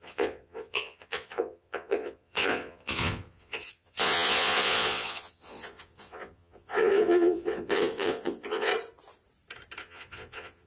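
Tools and metal bike parts being handled: scattered clicks and knocks, a loud harsh noise lasting about a second around four seconds in, and a quick run of clicking from about seven to nine seconds in.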